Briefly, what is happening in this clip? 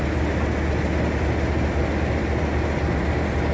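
Steady low rumble of a CC206 diesel-electric locomotive's engine idling, running evenly without revving.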